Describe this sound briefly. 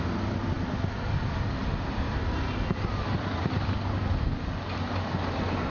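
Street traffic noise, steady throughout, with an auto-rickshaw engine running close by, and voices in the background.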